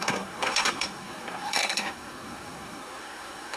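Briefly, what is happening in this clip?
Plastic clicks and clacks from a Keurig single-cup coffee brewer as its lid handle is lifted open and a K-cup pod is set into the pod holder. They come in several short clusters.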